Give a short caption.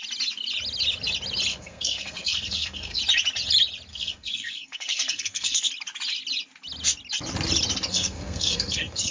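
Budgerigars chattering in an aviary: a continuous stream of rapid high chirps and warbles.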